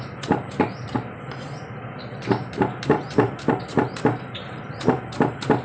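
Knife chopping green chillies into rings on a wooden chopping block: sharp chops about three a second, in runs broken by a pause of about a second and a half near the start and a shorter one later.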